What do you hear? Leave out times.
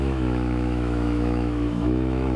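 Honda Grom's 125 cc single-cylinder four-stroke engine held at high revs under load while climbing a steep sand hill. Its pitch dips slightly a few times.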